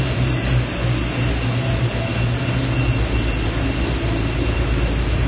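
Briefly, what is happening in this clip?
Steady loud low rumble and hiss with a faint high steady whine, a mechanical background noise with no speech.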